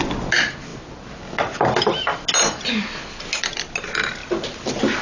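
Plates and cutlery clinking irregularly on a table: scattered light knocks and clinks of crockery.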